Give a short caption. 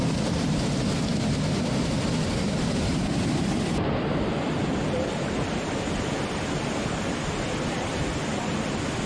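Steady rushing of water from a jungle river and waterfall, an even hiss with no other sound standing out.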